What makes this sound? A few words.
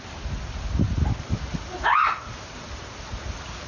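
wind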